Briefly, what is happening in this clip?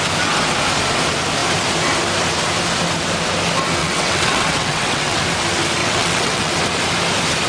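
Industrial machinery running steadily: a constant low hum under an even rushing noise that does not change.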